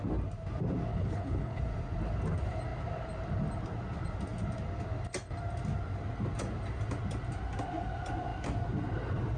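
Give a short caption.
Steady low rumble and hum inside a Sunrise Izumo sleeper-train carriage. Over it come scattered clicks and knocks as the compartment door and its keypad lock are handled.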